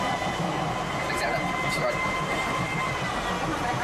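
Docklands Light Railway train running, heard from inside the carriage: a steady rumble of wheels on the track with a faint, steady whine above it.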